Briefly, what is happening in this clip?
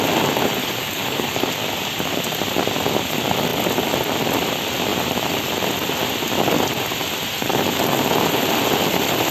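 Heavy rain pouring steadily onto wet pavement and standing water, a dense even hiss that swells and eases a little.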